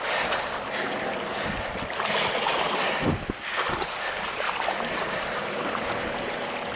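Wind buffeting the microphone over seawater sloshing and splashing against the side of a boat, with two heavier thumps about three and four seconds in.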